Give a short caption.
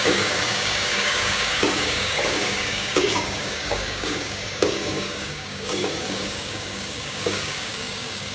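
Chopped raw green mango pieces sizzling as they hit hot spiced oil in a metal kadai.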